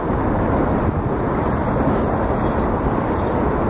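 Steady rushing of wind on the microphone over choppy river water.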